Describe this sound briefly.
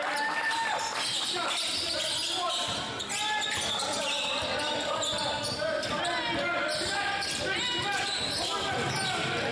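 Basketball game sounds echoing in a gymnasium: a ball dribbling on the wooden court under continual shouting and chatter from players and spectators.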